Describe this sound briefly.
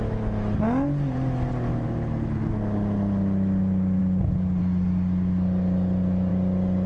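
BMW 328i inline-six heard from inside the cabin on track.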